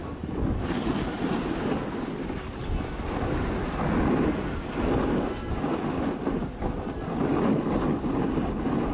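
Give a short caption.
Wind buffeting an action camera's microphone, mixed with the rushing scrape of a snowboard sliding over packed, tracked-up snow. A steady, uneven rush that swells and dips.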